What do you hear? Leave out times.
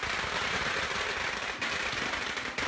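A long string of firecrackers exploding in a loud, dense, unbroken barrage of rapid bangs.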